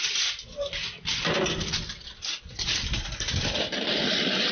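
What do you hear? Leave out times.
Aluminium foil crinkling and rustling as it is folded and tucked down by hand, with irregular sharp crackles.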